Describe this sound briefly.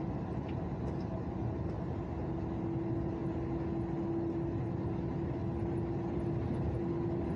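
A car travelling at steady speed on a smooth asphalt highway: constant tyre and engine noise with a steady hum running through it.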